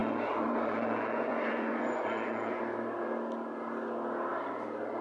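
Piper Seneca's twin Continental TSIO-360 engines and propellers giving a steady pitched drone as the aircraft flies away overhead, fading steadily.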